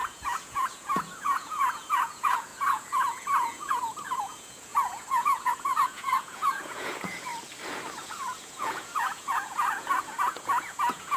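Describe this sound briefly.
Flock of 13-week-old turkey poults calling together.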